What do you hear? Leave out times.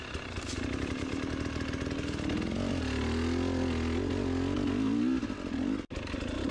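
Off-road motorcycle engine running under changing throttle, its pitch rising and falling constantly, as on a dirt bike ridden along a winding single-track trail.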